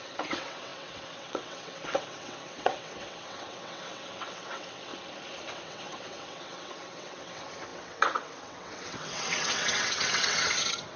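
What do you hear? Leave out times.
Wooden spatula stirring a thick curry of pork ribs and potatoes in a frying pan, with scattered knocks and scrapes against the pan over a steady simmer.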